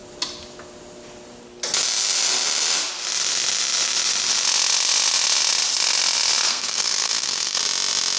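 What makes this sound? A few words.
grinder and welder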